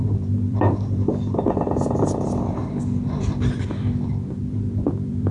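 Close-miked chewing of dry, crumbly edible clay (light Turkestan clay): a sharp crunch about a second in, a run of fine crackling about two seconds in, then a few softer clicks.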